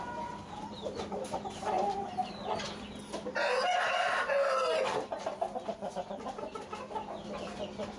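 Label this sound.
rooster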